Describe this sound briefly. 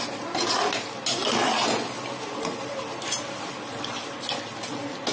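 Steel ladle scraping and knocking against the metal pot in irregular strokes while stirring rice and chicken masala together.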